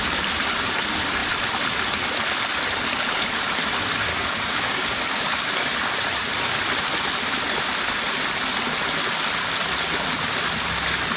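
River water rushing and splashing steadily where a small cascade spills over rocks into a pool. A short run of faint high chirps comes about six and a half to nine and a half seconds in.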